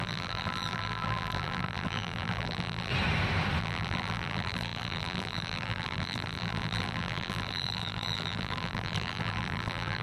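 Outdoor ambience: a steady low rumble with faint high bird chirps now and then, loudest about seven and a half seconds in.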